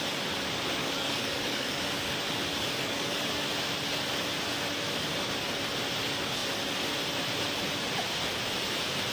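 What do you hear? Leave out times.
Wind rushing over the microphone of a camera mounted on a flying-wing RC plane in flight: a loud, steady hiss.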